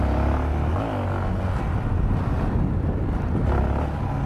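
Motorcycle engine running as it is ridden, its pitch rising and falling, over a steady rush of road and wind noise.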